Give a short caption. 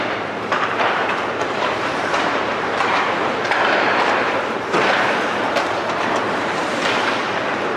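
Ice hockey practice on the rink: skate blades scraping and carving the ice in a steady noisy wash, with frequent sharp clacks of sticks and pucks.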